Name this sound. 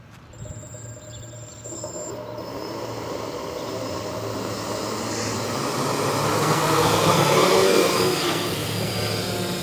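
drone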